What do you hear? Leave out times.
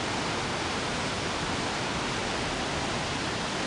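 Waterfall's falling water rushing loudly and steadily.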